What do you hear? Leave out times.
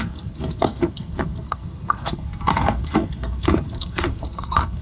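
Biting and chewing of wet chalk and clay paste close to the microphone: a rapid, continuous run of short wet mouth clicks and squishes.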